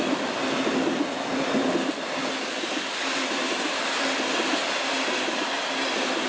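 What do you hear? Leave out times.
Crude oil tank cars of a freight unit train rolling past, steel wheels clicking in an even rhythm over the rail joints, with a steady hum under the rolling noise.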